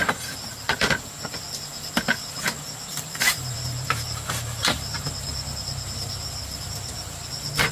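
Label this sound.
knocking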